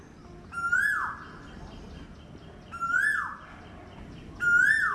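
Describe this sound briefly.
Male Asian koel calling.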